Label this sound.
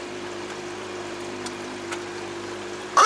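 animal call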